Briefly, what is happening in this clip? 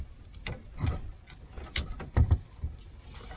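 Irregular clicks, taps and rustles of hands handling car wiring and tape.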